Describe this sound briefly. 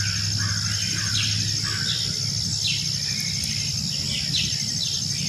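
Outdoor ambience of songbirds chirping in short, scattered calls, over a steady high-pitched insect drone and a low background hum.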